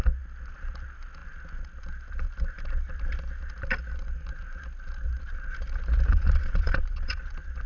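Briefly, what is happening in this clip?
Downhill mountain bike ridden fast over a rough forest trail, heard from a helmet-mounted action camera: wind buffeting the microphone, with repeated sharp knocks and rattles from the bike over bumps and a steady high buzz underneath.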